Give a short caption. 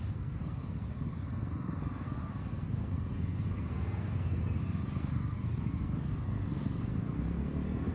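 Yamaha R15 single-cylinder sport bike engine pulling away from a standstill and accelerating.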